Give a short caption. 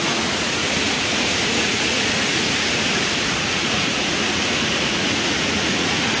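Steady rushing of muddy storm runoff, flowing water after a heavy downpour.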